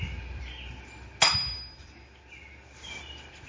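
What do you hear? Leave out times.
Cold Steel Sure Strike heavy steel throwing stars hitting a wooden log-round target.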